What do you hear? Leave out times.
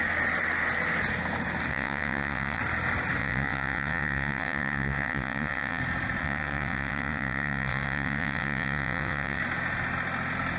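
New Holland compact tractor with front-end loader, its engine running at a steady speed as it drives slowly.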